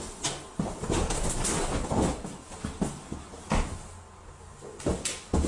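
Irregular thumps and knocks of a man's feet stomping and sliding on a tiled floor as he dances, with room echo, about ten hits spread unevenly through the stretch.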